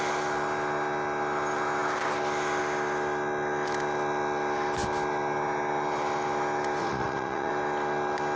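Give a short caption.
A steady machine or electrical hum made of several fixed tones, with a few faint clicks and knocks over it.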